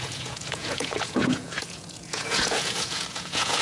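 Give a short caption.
Dry, grainy red-dirt block crumbled by hand over a basin of muddy water: a dense run of crunching and crackling as grit breaks off and drops into the water, with a few sharper cracks.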